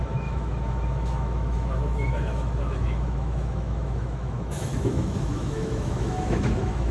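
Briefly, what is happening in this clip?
Inside a Hankyu train car standing at a station platform: the stationary carriage gives a steady low hum and rumble.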